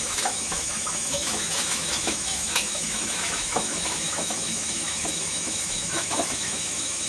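Night insects trilling steadily at a high pitch, with scattered faint clicks and taps.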